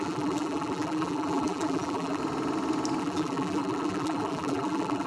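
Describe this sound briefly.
Movie film projector running.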